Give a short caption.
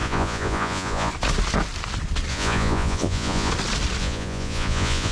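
Mountain bike descending a dirt woodland trail, heard from a helmet-mounted camera: steady wind noise over the microphone with tyre noise on dirt and leaves, and frequent rattling knocks from the bike over bumps.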